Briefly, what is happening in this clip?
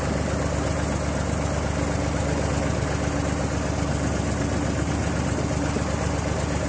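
Massey Ferguson 135 tractor engine running steadily while driving.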